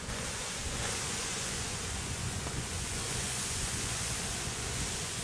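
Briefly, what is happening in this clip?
Kilauea's lava ocean entry: a continuous roar of surf and hissing steam, with wind on the microphone.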